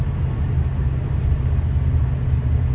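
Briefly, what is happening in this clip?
Route bus heard from inside the cabin while driving: a steady low engine and road rumble.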